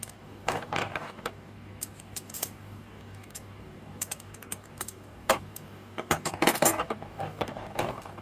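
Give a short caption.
Infinity Nado spinning-top parts, plastic attack rings and metal rings, clicking and clattering as they are taken apart, fitted together and set down in a plastic arena bowl. There are several short rattles.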